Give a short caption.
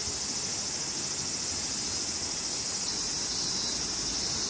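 Steady, high-pitched chorus of summer insects droning without a break, over an even background hiss.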